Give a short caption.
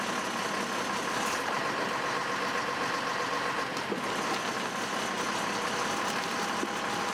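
Truck-mounted crane's diesel engine running steadily while the crane lifts a wrecked car.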